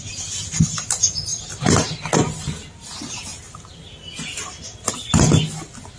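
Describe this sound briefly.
Cardboard shipping box being opened: packing tape cut with a blade and stiff cardboard scraped and crackled by hand, in irregular short sharp scrapes and cracks.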